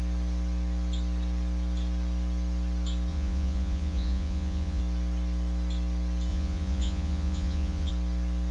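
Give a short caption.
Steady electrical mains hum with a stack of even overtones, and a dozen or so faint short clicks scattered through it.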